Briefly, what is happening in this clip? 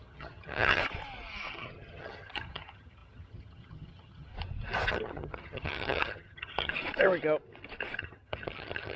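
Handling sounds from fishing out of a kayak: scattered clicks and knocks from the rod, reel and gear against the hull, with a few louder scuffing bursts, over a faint steady outdoor background.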